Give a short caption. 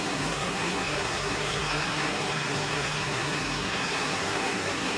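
Olive mill processing machinery running: a loud, steady mechanical hum with several constant tones that does not change.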